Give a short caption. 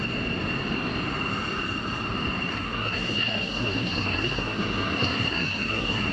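Fokker F-16A MLU fighter jets taxiing at idle power: a steady jet engine whine with a high constant tone over a broad rumble.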